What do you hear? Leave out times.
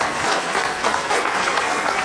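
Crowd applauding, a dense and steady patter of many hands clapping.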